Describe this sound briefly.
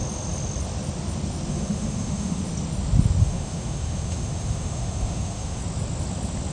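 Field insects trilling in steady, unbroken high tones.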